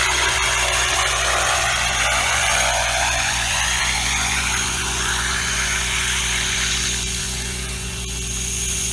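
Small unmanned helicopter's rotor and drivetrain running steadily with a high whine as it descends and touches down. Near the end the pitch starts to fall as it spools down.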